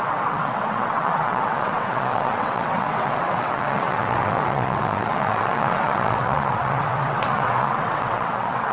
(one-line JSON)
{"title": "Fonsorbes, France - Garden sounds in peri-urban areas", "date": "2015-09-10 18:50:00", "description": "Between road and gardens the sounds of my district in the twilight", "latitude": "43.54", "longitude": "1.23", "altitude": "200", "timezone": "Europe/Paris"}